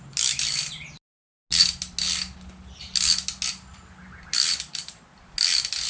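Hand ratchet clicking in repeated short bursts as it is swung back and forth, backing out an oil galley plug from a Chevy 5.3 LS engine block. There is a brief dead gap a little under one and a half seconds in.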